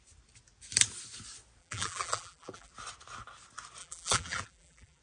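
Paper planner stickers being handled: a sharp paper snap about half a second in, then rustling as a sticker is peeled from its backing sheet, and another sharp tick later on.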